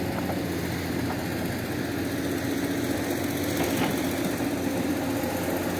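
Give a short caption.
Heavy diesel engine running steadily at a constant speed.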